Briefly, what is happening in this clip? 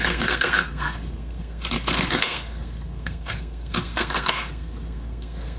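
Kitchen knife dicing a peeled onion on a bamboo cutting board: quick runs of sharp knife taps on the wood, separated by short pauses.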